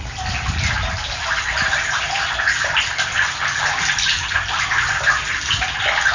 Sound effects > Natural elements and explosions
parking lot drain
recording of water flowing beneath a grate in a parking lot after a rain shower. Recorded from my iphone
drain, rain, water